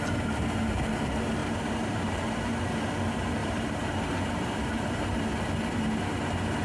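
Pentair MasterTemp 250 gas pool heater starting up, its blower and the pool pump running with a steady hum. The gas valve has not yet opened.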